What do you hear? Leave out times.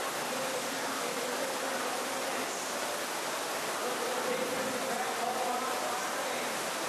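FlowRider sheet-wave machine, a thin sheet of water pumped at speed up and over the ride surface, making a steady, loud rush like a waterfall.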